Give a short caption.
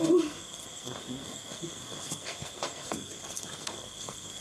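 Steady high-pitched chorus of rainforest insects droning without a break.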